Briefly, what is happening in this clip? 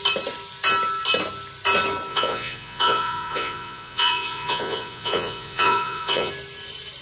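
A metal spoon stirring tomatoes and shallots frying in oil in a large metal pot, knocking against the pot so it rings, over a steady sizzle.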